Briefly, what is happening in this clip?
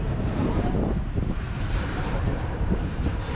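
An open tuk-tuk in motion: a continuous low rumble and rattle from the wheels and frame over a stone-paved street, with a faint steady motor hum.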